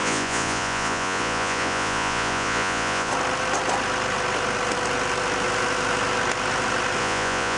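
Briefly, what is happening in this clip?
Tractor-driven firewood processor running steadily as it works through its cutting and splitting cycle. A tone in its hum starts and stops, and a high hiss rises and falls away several times.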